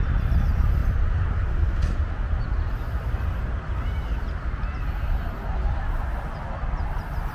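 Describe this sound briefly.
Outdoor ambience: a steady low rumble with faint, indistinct chatter of distant voices.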